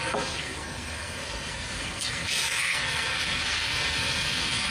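A handheld soldering torch is lit with a flint striker: a louder burst of gas hiss about two and a half seconds in, after which the flame burns with a steady hiss.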